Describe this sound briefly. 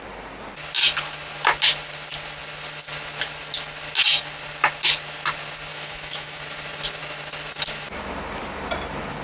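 Sharp clinks of glass and a wire whisk against a glass mixing bowl, a spaced run in the first part.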